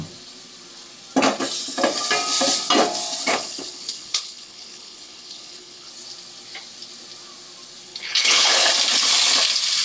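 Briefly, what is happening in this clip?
Green mussels sautéing in hot oil in a stainless steel pot.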